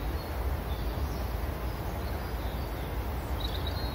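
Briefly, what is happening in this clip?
Outdoor ambience.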